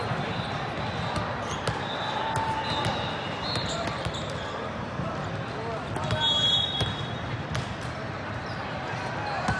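Busy multi-court volleyball hall: a steady babble of players' and spectators' voices with scattered thuds of volleyballs being bounced and hit. A referee's whistle sounds about six seconds in to signal the serve, and a sharp smack of the serve comes near the end.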